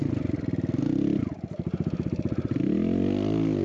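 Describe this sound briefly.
Kawasaki KLX140 dirt bike with a 170cc big-bore kit, its single-cylinder four-stroke engine revving up and down under load on a steep trail climb.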